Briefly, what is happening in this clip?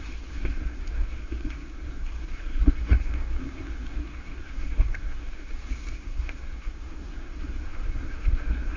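Mountain bike rolling fast down a dirt trail: a steady low rumble of tyres and wind, with knocks and rattles from the bike as it hits bumps and roots.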